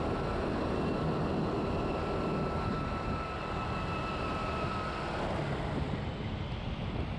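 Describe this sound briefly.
Motor scooter engine running under the rider while riding through motorbike traffic.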